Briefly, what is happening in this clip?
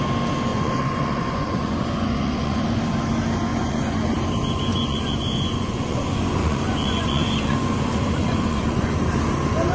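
Steady rumble of idling vehicle engines with a constant hum, and scattered voices in the background.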